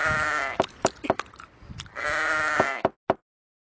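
Sheep bleating twice, each call wavering and just under a second long, the second about two seconds after the first, with a few short clicks between.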